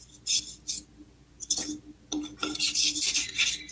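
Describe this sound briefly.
Baseball trading cards being handled and slid across one another, an irregular run of short, scratchy swishes.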